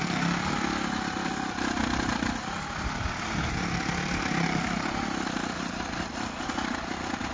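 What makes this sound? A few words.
engine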